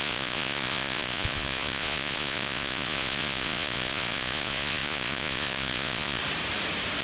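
Steady rush of whitewater rapids, with a brief low bump about one and a half seconds in.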